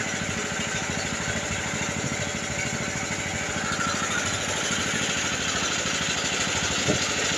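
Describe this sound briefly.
A small wooden boat's engine running steadily under way, a fast even putter, over a steady hiss.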